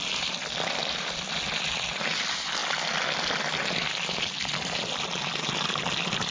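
Water pouring steadily from a hose outlet onto soil and splashing into a spreading puddle: an even, steady hiss.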